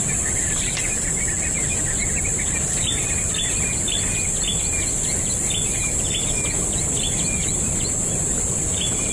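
A steady high-pitched insect drone, with short chirping calls repeating about twice a second from about two and a half seconds in to near the end.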